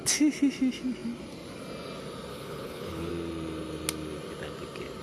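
A child's short spoken reply, then a steady low hum for about a second that ends in one sharp click, from a butane canister torch being used to light a wood campfire.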